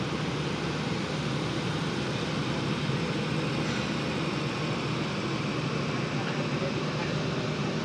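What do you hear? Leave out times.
Pakistan Railways passenger coaches rolling slowly past as the train pulls out: a steady rumble of wheels on the rails with a constant low hum.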